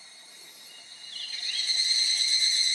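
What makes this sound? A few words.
insects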